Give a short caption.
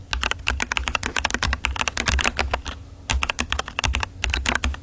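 Keychron K2 Pro mechanical keyboard with Keychron Brown tactile switches and double-shot PBT OSA keycaps being typed on steadily: a dense run of key clacks, broken by a couple of short pauses.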